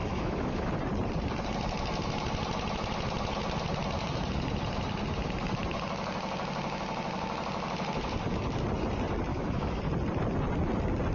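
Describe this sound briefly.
Piston air compressor running, a loud, steady mechanical clatter.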